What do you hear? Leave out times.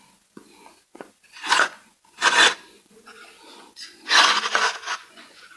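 Wooden rod and handmade wooden rounding jig being handled, with the rod sliding in the jig's hole.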